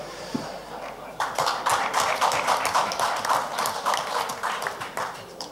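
Audience applauding, starting about one and a half seconds in and dying away near the end.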